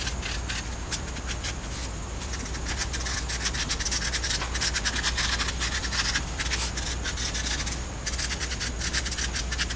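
Felt-tip marker writing on paper: rapid runs of short scratchy strokes as letters are drawn, with a brief lull near the end. A low steady hum sits underneath.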